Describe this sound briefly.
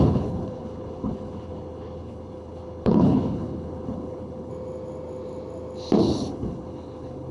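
Aerial fireworks shells going off one at a time.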